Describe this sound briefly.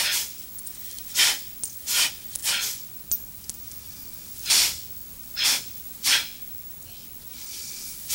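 Short, sharp breaths, forceful exhalations timed to martial-arts-like Tensegrity movements.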